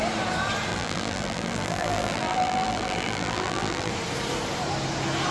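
Shopping-mall ambience: a steady low rumble with indistinct voices of shoppers in the background.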